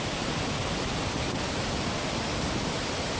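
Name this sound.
waterfall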